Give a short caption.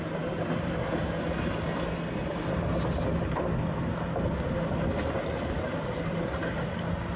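2017 Kobelco SK300 excavator's six-cylinder diesel engine running steadily.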